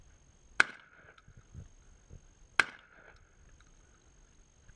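Two rifle shots about two seconds apart, each with a brief ringing after it.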